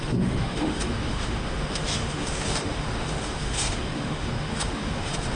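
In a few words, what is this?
purse frame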